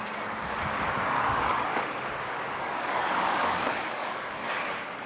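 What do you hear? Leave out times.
Steady rushing vehicle and traffic noise of travel past steel truss bridges.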